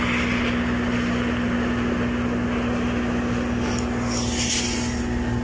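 Xiaomi Zajia GT-301W handheld garment steamer running as it is passed over fabric: a steady electric hum from its pump under a hiss of steam, with a brief louder hiss about four seconds in.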